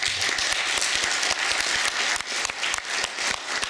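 Audience applauding: dense clapping of many hands that keeps up steadily.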